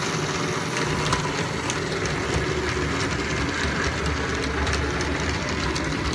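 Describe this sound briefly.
Model freight train running on the layout track: a steady motor hum and wheel rumble with light clicking over the rail joints.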